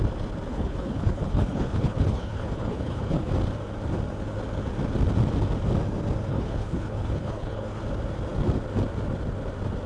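Suzuki Bandit motorcycle's inline-four engine running at a steady road speed, mixed with wind rushing over the microphone.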